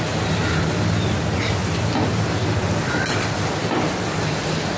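Urad dal vadas deep-frying in hot oil in a small kadai: a faint steady sizzle, broken by a few light clicks of a metal slotted spatula against the pan as the vadas are turned.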